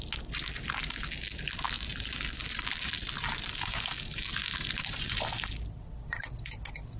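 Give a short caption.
Close-up handling sounds of cosmetics being worked by hand.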